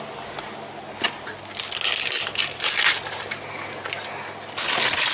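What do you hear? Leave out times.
Handfuls of chopped raw white cabbage rustling and crunching as they are scooped from a bowl and dropped into a pot of soup, in several separate bursts with short quiet gaps.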